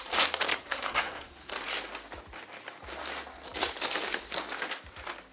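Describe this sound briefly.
White protective wrap rustling and crackling in irregular bursts as it is pulled off a new 16-inch MacBook Pro laptop.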